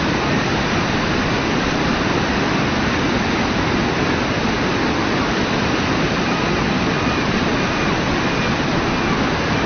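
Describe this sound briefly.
Brooks Falls' whitewater rushing in a steady, unbroken wash of noise.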